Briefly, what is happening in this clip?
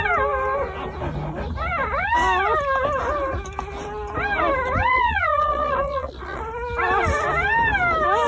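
Newborn Jindo puppies crying: several high whining calls at once, each rising and falling in pitch, in bouts with brief pauses.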